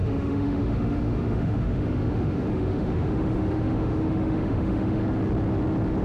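Boeing 757-200's jet engines running at high power, heard inside the passenger cabin: a loud steady rumble with a faint whine that rises slowly in pitch, and a low hum that grows stronger about two seconds in.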